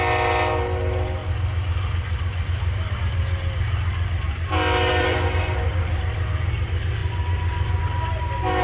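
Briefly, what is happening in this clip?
BNSF diesel locomotive sounding its air horn in separate blasts over the steady rumble of the engine and the rolling hopper cars. After a short toot, the horn gives two long blasts, a short one and another long one, the long-long-short-long pattern of the grade-crossing warning.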